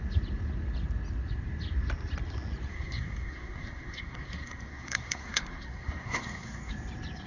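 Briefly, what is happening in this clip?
Fishing reel being cranked.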